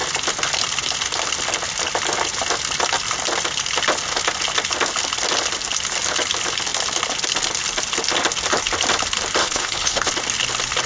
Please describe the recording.
rain in gutter large drops splat
recorded with Sony PCM-D50, Tascam DAP1 DAT with AT835 stereo mic, or Zoom H2